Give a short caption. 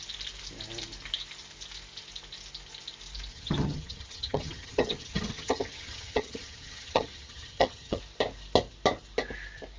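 Garlic and onion sizzling in hot oil in a metal pan, stirred with a wooden spatula that knocks and scrapes against the pan many times.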